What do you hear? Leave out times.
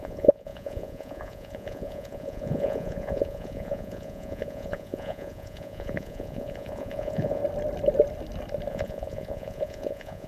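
Muffled water noise picked up by a camera held underwater.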